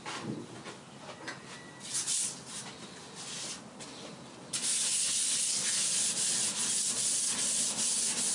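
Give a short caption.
Hand sanding a finished wooden tabletop with a small red abrasive pad, a scratchy hiss of back-and-forth strokes.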